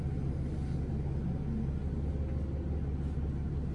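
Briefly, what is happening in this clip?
The Cummins ISL9 diesel engine of a 2011 Orion VII transit bus running under load.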